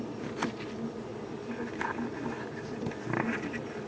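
Steady low buzzing hum of background noise, with a few faint light clicks as the plastic model kit is handled.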